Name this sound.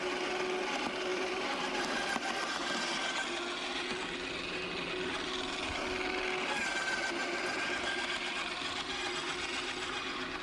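garden shredder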